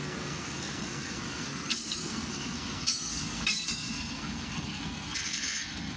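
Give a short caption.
AGE-30 diesel locomotive engine running.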